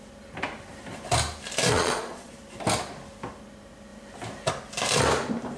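PL8 handheld vegetable chopper with a hinged press lid, pushed down to force celery through its blade grid: a series of about seven clunks over several seconds, the loudest about one and a half and five seconds in.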